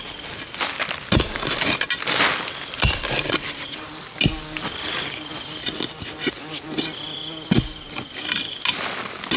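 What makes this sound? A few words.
digging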